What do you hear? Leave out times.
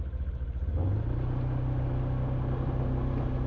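A motor vehicle's engine running at steady speed with road noise.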